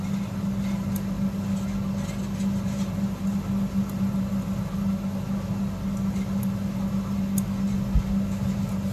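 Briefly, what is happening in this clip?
Steady low background hum with a few faint, scattered ticks.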